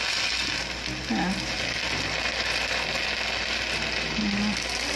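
Hot, freshly baked kalb el louz (semolina almond cake) sizzling as sugar syrup is ladled over it and soaks in. The hiss is strongest for about the first second, then settles to a softer, steady sizzle. The sizzle shows the cake is still hot enough to drink up the syrup.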